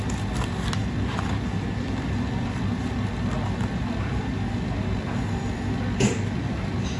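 Steady low mechanical hum of commercial kitchen machinery, with faint crinkles and taps as a plastic shimeji mushroom tray and its film are handled and opened, and one sharper click about six seconds in.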